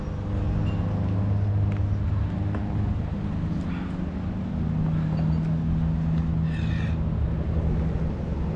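Chainsaw engine running at high revs as it cuts through a tree limb, its note stepping up in pitch about halfway through.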